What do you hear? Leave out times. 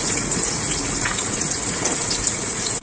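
Chopped onions sizzling in hot oil in a pressure cooker.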